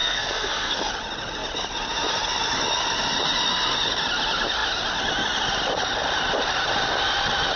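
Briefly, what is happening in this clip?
Small electric motor and track of an RC snowmobile whining steadily as it climbs a snowy slope, with faint scattered ticks from the track.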